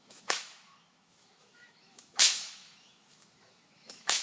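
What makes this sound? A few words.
whip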